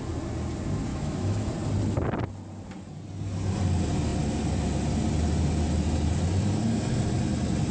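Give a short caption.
Steady road and engine rumble heard from inside a moving vehicle, with wind noise on the microphone.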